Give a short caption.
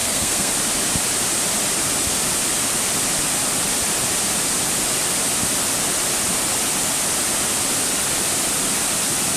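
Waterfall rushing steadily, water cascading over rock in an even, bright hiss, recorded on a phone's microphone.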